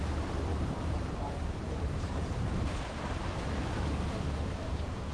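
Steady low rumble of a river passenger boat underway: its engine drone mixed with wind buffeting the microphone.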